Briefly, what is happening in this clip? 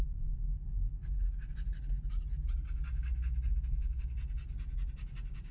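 Dog panting quickly, close by, over the steady low rumble of a car on the road.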